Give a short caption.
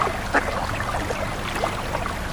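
River water flowing steadily.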